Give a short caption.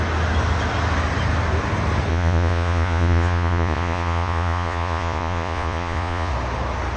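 Jet engines of a twin-engine airliner rolling on the runway.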